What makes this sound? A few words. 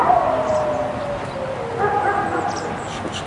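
dog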